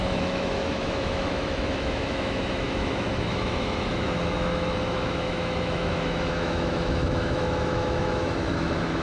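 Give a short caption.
2023 Honda CBR Fireblade's inline-four engine running under way.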